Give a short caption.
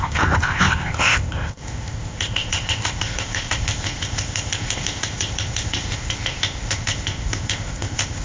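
Miniature schnauzers panting rapidly, with a few short whines.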